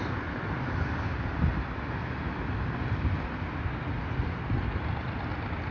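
Steady hum of distant road traffic with a low rumble that swells and fades.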